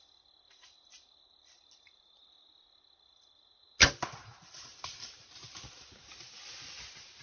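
Bow shot at a whitetail buck about four seconds in: one sharp, loud crack of the release and hit. It is followed by a rustling, crackling rush of the deer crashing away through dry leaves and brush. Before the shot a steady high insect tone runs, with a few faint ticks.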